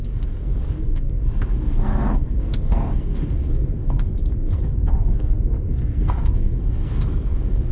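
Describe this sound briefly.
Steady low rumble of a Fendt 930 Vario tractor idling, with scattered small clicks and taps of a hand tool and plastic trim on the joystick.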